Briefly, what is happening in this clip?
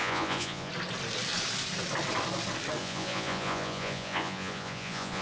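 Commercial kitchen work: a knife chopping crisp deep-fried pork cutlets on a plastic cutting board in a series of sharp cuts, over steady sizzling from the fryer and liquid.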